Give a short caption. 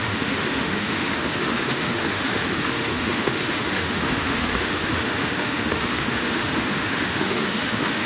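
Flooded woodland creek running high, its water rushing and splashing steadily over a series of small rocky drops.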